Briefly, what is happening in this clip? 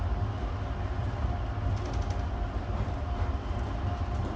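Shanghai Pujiang Line rubber-tyred automated people-mover train (Bombardier Innovia APM 300) running at speed on its concrete guideway, heard from inside the front of the car as a steady low rumble.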